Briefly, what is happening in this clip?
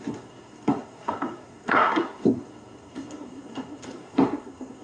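Metal putty knife scraping and prying along the edge of a window pane and its frame, cutting under the glazing tape to free the glass. The strokes are irregular, with a few sharper knocks.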